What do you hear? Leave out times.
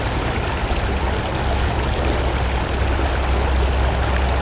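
Shallow creek water rippling steadily over rocks in a riffle, with a low rumble underneath.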